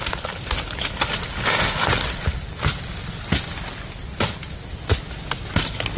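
Hatchet chopping into the base of a very hard cầy (wild almond) tree trunk: about ten sharp blows, spaced unevenly, roughly one every half second to a second.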